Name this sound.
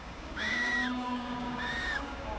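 penguin chick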